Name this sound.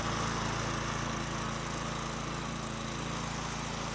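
lawn mower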